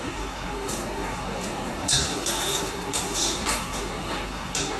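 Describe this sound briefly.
Small metal scissors handled and snipping as crochet yarn is cut, with light clicks and taps on a table.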